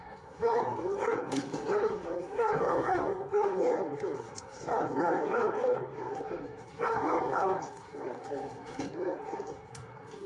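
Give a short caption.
Dogs barking in a shelter kennel, in clusters of short barks with pauses between.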